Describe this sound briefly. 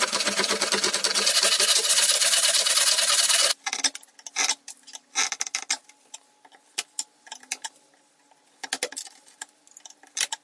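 Hand-tool woodwork on a workbench.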